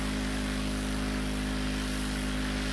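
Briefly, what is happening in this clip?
Home-built steel organ-pipe steam whistle with an 8-inch by 72-inch bell, sounding a very deep bass note low enough to be felt as much as heard. It gives two short blasts.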